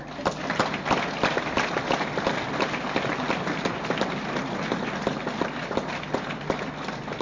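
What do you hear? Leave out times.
Audience applauding.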